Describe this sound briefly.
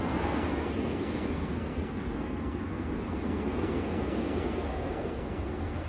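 Boeing 767-300 freighter's twin jet engines spooling up for takeoff.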